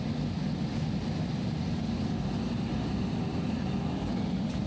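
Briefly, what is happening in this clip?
Steady low rumble inside the cabin of an Airbus A320 taxiing, its jet engines running at low taxi power, with an even level throughout.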